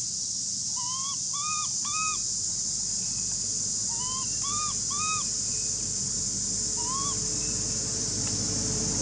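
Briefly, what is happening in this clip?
A steady high-pitched insect drone.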